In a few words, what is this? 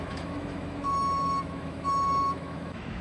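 backup alarm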